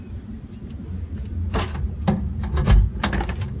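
Scattered clicks and knocks of movement and handling while walking with a phone, with one louder thump about three seconds in.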